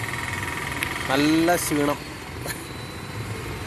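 A steady low hum of a running engine, like a vehicle idling close by, with a short spoken phrase over it partway through.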